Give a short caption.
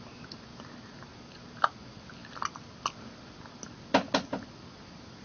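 A few sharp, dry clicks and crackles over a faint steady hiss, close to the microphone.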